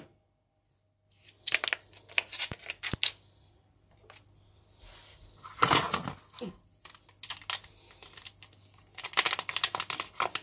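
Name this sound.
rustling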